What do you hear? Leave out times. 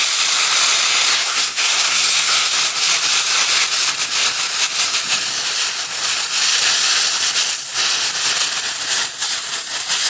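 Gas torch flame hissing steadily as it heats a copper transmission line's flange to flow silver solder.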